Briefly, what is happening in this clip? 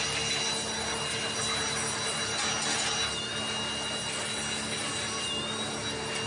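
Handheld electric air blower running steadily, blowing loose sand out of sand-mould cavities in metal moulding boxes.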